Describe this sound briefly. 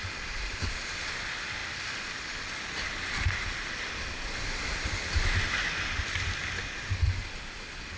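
Whitewater rapid rushing around a kayak, a steady rush of fast water over rocks.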